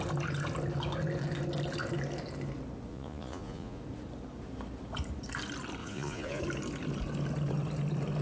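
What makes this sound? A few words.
liquid pouring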